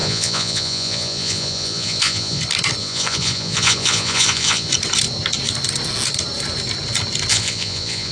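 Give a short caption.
Irregular small clicks and taps of the hard plastic chassis and parts of a Huina 1582 RC dump truck being handled and pried apart.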